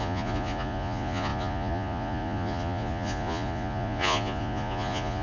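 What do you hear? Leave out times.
Plastic DVD case being handled.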